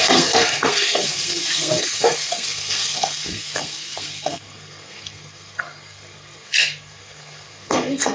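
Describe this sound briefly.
Tomato paste being stirred into a hot mixture in a metal pan with a spatula.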